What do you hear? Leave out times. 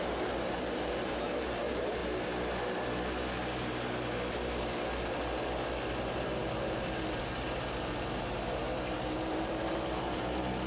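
Cockpit sound of a de Havilland Canada DHC-6-300 Twin Otter's two Pratt & Whitney Canada PT6A turboprops as the power levers are advanced on the runway.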